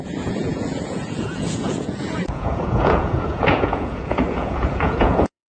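Wind buffeting a phone microphone outdoors, with indistinct voices and a few sharp knocks in the second half; the sound cuts off shortly before the end.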